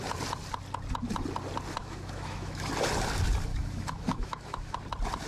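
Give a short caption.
Bait being chopped rapidly with a blade.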